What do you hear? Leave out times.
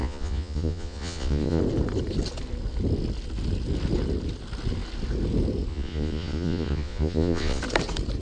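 Mountain bike ridden fast down a rough dirt trail: tyres and frame rumbling and rattling over rocks and roots, with a few sharp knocks.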